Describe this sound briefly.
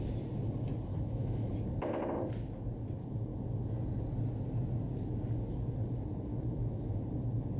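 Billiard shot on a five-pins table.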